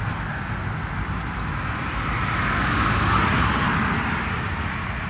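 A road vehicle passing: a steady rush of tyre and engine noise that grows to its loudest about three seconds in, then fades away.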